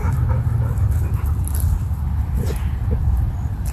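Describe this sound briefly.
A Belgian Malinois trotting and hopping at heel on grass, with faint panting and light footfalls, over a steady low rumble.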